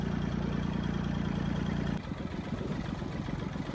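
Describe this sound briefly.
Farm tractor's diesel engine running as the tractor drives along, with a steady, fast low chugging.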